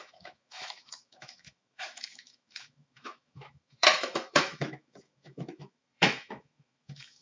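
Foil-wrapped hockey card packs and their cardboard Upper Deck box being handled as the packs are pulled out: irregular crinkling and rustling, with a louder flurry about halfway through.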